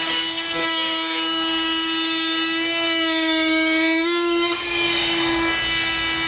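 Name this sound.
oscillating tool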